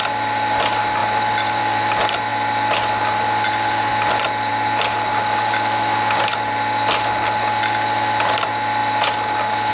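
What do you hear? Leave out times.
Dinasaw TREX automatic chainsaw chain sharpening machine running its automatic cycle around the chain, lowering the rakers (depth gauges) a little each time.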